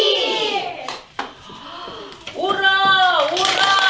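Children's and adults' voices calling out together in a hall, with drawn-out vowels: a call at the start, a short lull with a sharp knock, then a long held shout near the end.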